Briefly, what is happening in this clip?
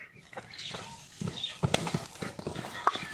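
A Kota goat buck moving about on dry dirt and straw on a lead rope: scattered hoof steps, knocks and scuffs.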